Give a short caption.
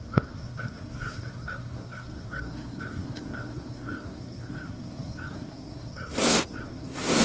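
An upside-down can of compressed-air duster spraying.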